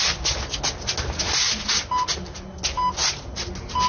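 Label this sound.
footsteps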